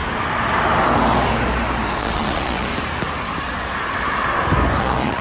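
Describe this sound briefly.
Road traffic on a wet road: cars pass one after another, each a swell of tyre hiss that rises and fades.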